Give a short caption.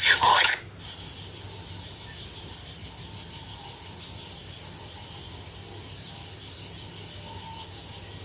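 Steady, even high-pitched insect chorus outdoors in the sun.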